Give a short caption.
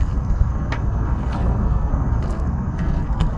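Sea kayak being paddled: irregular splashes and drips as the paddle blades dip and lift from the water, over a steady low rumble.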